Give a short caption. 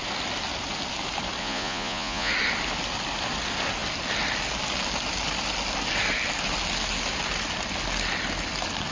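Rain falling on plastic sheeting over stacked bricks.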